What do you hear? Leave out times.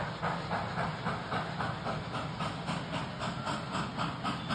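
Steam locomotive No. 425, a 4-6-2 Pacific, working hard as it pulls away, with its exhaust chuffing rapidly and rhythmically. Its chime whistle sounds two long blasts.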